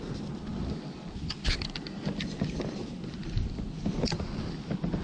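A spinning reel and rod being handled, giving a few sharp clicks and knocks, the loudest near the end, with a run of small ticks in between, over a low steady rumble.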